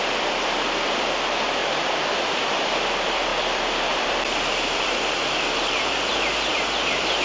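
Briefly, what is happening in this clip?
Steady rush of flowing creek water, Pequea Creek.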